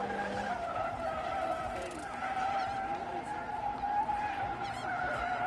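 A drifting car's tires squealing in one long, continuous slide, the squeal wavering up and down in pitch as the rear tires are held sideways. It fades right at the end.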